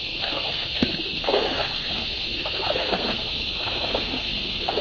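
A loud, steady, unbroken cicada chorus, with irregular water splashes and sloshes of someone wading through a shallow creek.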